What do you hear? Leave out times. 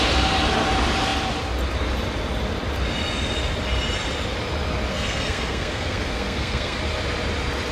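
Locomotives standing at a rail yard with their machinery running: a steady low rumble with faint electrical whine tones.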